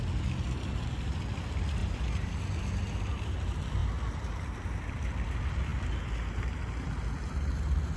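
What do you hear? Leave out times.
Street ambience dominated by passing road traffic: a steady wash of vehicle noise with an uneven low rumble.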